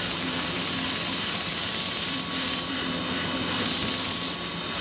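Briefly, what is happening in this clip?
Belt grinder running with a carbon steel knife blade held against the moving abrasive belt: a steady grinding hiss over a faint motor hum, breaking off briefly several times as the blade's contact with the belt changes.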